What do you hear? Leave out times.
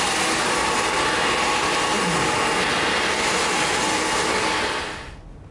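Handheld hair dryer blowing steadily on long hair, with a faint motor whine under the rush of air.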